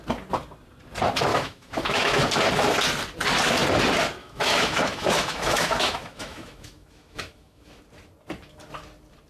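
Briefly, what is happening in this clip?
Footsteps crunching and scraping over rubble and broken debris, with sharp knocks.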